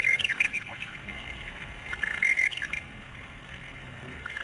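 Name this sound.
bird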